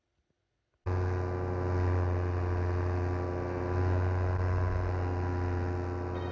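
After about a second of near silence, a paramotor's engine and propeller cut in abruptly, running steadily in flight: a loud, even drone with a strong low hum.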